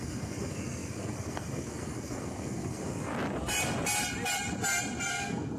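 Steady road rumble from riding a motorcycle. About two-thirds of the way in, a vehicle horn honks in a quick run of short beeps.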